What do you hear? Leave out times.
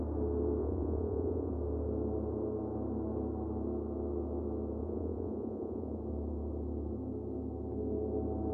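Large gong played softly with felt-headed mallets: a dense, sustained wash of overlapping tones, from a low hum up to a bright ring, swelling gently with no sharp strikes standing out.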